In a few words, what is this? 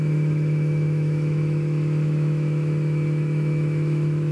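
turboprop aircraft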